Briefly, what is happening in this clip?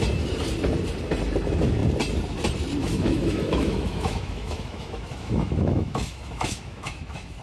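Passenger coaches rolling past with wheels clattering over rail joints.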